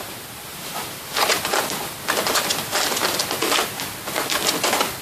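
Kitten scrabbling at fabric cushions and carpet as it plays with string: a quick, uneven run of scratching and rustling from its claws and paws, starting about a second in.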